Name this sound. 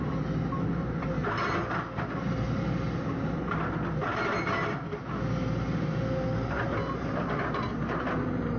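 hydraulic breaker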